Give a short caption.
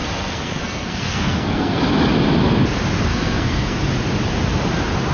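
Ocean surf washing and breaking on the shore, with wind buffeting the microphone.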